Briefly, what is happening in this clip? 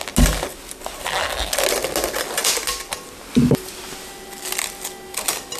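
Plastic cling wrap crinkling and crackling as it is pulled off its roll, stretched over a glass mixing bowl and pressed around the rim, with scattered sharp clicks.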